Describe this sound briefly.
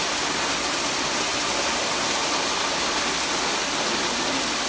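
Water pouring steadily from a leaking ceiling and splashing onto a flooded tile floor.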